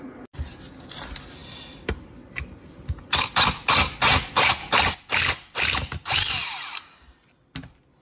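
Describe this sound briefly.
Hand pop-rivet tool setting new rivets in an aluminium motorcycle silencer.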